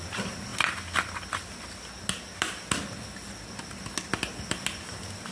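Small plastic toy pieces being handled, giving irregular light clicks and taps, with a low hum that stops under half a second in.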